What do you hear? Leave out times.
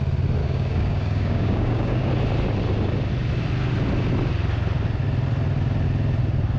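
Kawasaki Vulcan 500's parallel-twin engine running steadily as the bike is ridden, heard close up from the handlebars.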